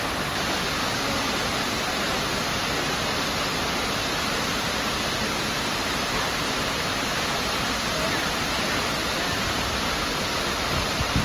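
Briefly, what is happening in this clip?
Miners Falls, a waterfall pouring over a sandstone cliff into a rocky pool, rushing steadily with an even, unbroken noise of falling water.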